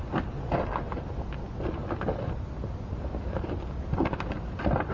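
Scattered light clicks and knocks of small engine parts and tools being handled, with a short stretch of rustling about four and a half seconds in.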